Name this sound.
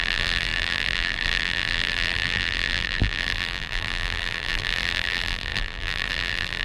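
motorbike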